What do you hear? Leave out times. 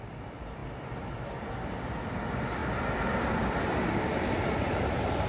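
Long freight train of open goods wagons rolling past.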